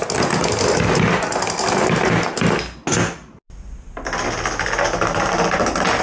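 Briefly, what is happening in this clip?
A long chain of steel padlocks toppling like dominoes: a rapid, continuous clatter of metal padlocks knocking into one another and onto a wooden table.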